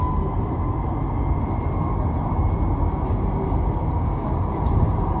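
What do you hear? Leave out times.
Ui LRT UL000-series light-rail train running through a tunnel, heard from inside.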